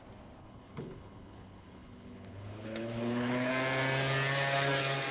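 A motor vehicle's engine passing out of sight, getting louder and rising slightly in pitch from about halfway through, then starting to fade near the end. A single sharp click about half a second in.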